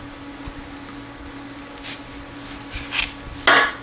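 Small clicks from handling a homemade paper ballistics knife's binder-clip trigger and twisted paper-clip latch, with one sharp click a little before the end, under a steady low hum.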